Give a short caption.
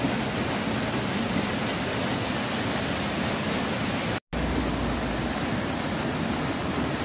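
Muddy floodwater from a flash flood rushing and surging over the ground in a fast torrent, a steady, loud rush of water.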